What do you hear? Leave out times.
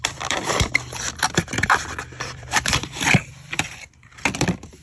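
Cardboard toy box being torn open along its perforated strip and handled.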